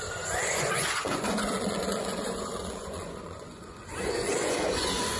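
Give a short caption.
Arrma Outcast 8S radio-controlled truck's brushless electric motor and drivetrain whining as it drives on asphalt.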